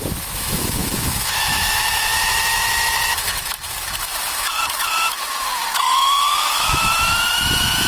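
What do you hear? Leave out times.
Traxxas Slash RC truck's electric motor and drivetrain whining close up, the pitch rising and falling as it speeds up and slows, over rumble and rattle from the tyres and chassis.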